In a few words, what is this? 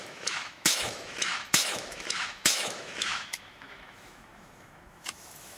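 rifle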